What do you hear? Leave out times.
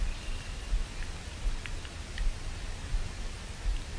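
Wind buffeting the microphone as a low, uneven rumble that swells and drops.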